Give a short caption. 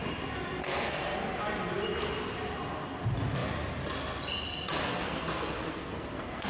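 Badminton rackets striking shuttlecocks on several courts.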